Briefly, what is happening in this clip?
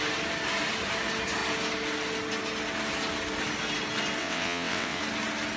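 Automatic horizontal baler for plastic bottles running: a steady machine noise with a constant hum, which comes in stronger.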